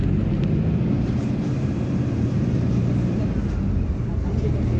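Interior of a PAZ-320402-04 bus under way: the engine drones steadily, its pitch dipping slightly and rising again about three and a half to four and a half seconds in, over a haze of road noise.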